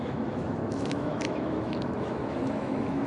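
Steady hum of a distant engine with a faint, slowly drifting tone. A few small clicks and rustles from wet weeds being pulled by hand come through over it.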